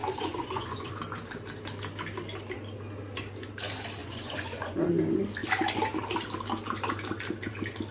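Water poured from a plastic bottle into a drinking glass, the pitch rising as the glass fills. About three and a half seconds in it is emptied with a splash into a steel pot of water and lemon slices, then the glass is filled again.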